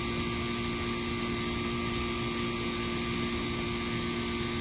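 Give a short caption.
A steady hum made of several constant tones over an even hiss; no barks or other sudden sounds stand out.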